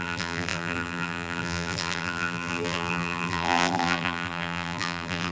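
Isobaric can filling machine running: a steady machine hum with scattered clicks and knocks, and a brief louder rush of noise about four seconds in.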